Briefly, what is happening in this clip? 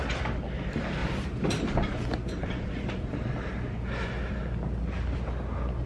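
Footsteps and the rubbing of clothes and backpack straps against a handheld camera while walking through a house.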